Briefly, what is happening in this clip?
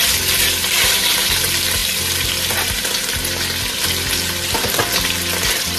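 Bacon pieces sizzling as they drop into hot olive oil in a stainless steel pot.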